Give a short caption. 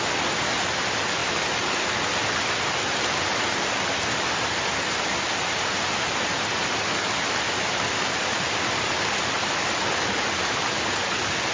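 Steady rain falling: an even, continuous hiss with no single drops or gusts standing out.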